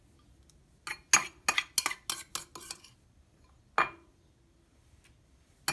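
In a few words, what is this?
spoon and bowls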